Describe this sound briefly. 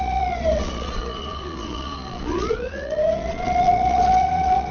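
Fire truck siren wailing.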